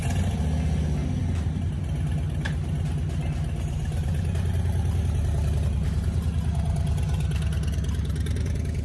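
Harley-Davidson Fat Bob 114's Milwaukee-Eight 114 V-twin engine running, setting in abruptly just after the start with a deep, steady rumble that grows a little louder midway.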